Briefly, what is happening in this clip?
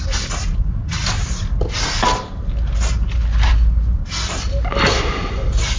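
Aerosol spray paint cans hissing in many short bursts and a few longer passes as outline lines are sprayed.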